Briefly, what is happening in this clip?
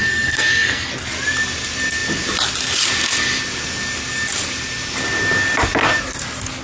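Crackling, clicking and tapping of a thin aluminium litho-plate panel and its tape backing being handled and pressed down.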